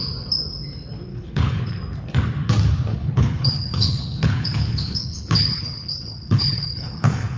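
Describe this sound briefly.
A basketball being dribbled and bouncing on a hardwood gym floor, with many short high-pitched sneaker squeaks and players' voices in the gym.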